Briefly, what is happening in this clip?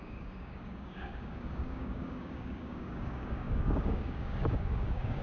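Road traffic passing, with wind buffeting the microphone.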